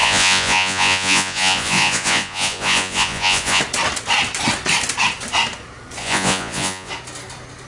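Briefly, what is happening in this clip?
Pomeranian barking in a rapid, unbroken run of short barks, with two brief pauses.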